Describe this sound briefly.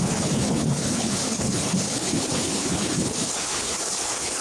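Heavy rain pouring with repeated low rumbles of thunder.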